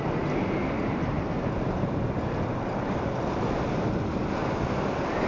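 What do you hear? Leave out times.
Motorcycle under way: the engine's steady drone mixed with a continuous rush of wind noise, with no sharp events.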